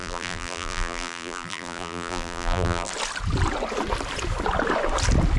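Wind buffeting the microphone in low rumbling gusts, strongest near the end, over a hiss of rustling and small knocks.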